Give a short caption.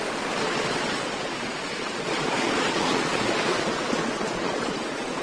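Small sea waves washing over shoreline rocks close by.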